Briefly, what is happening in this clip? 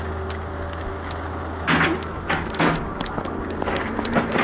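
Steady low rumble and hiss on a handheld camera's microphone while walking over a muddy, washed-out track.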